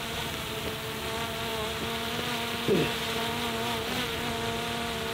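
Quadcopter drone hovering overhead, its propellers giving a faint, steady buzz with several held tones. A brief falling sound comes about two and a half seconds in.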